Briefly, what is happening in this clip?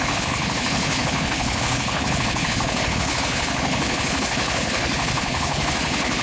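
Homemade band sawmill ripping lengthwise through an old teak log butt: the engine driving it runs steadily under load while the blade cuts.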